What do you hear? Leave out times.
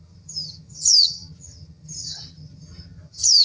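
Female white-eye (pleci) calling.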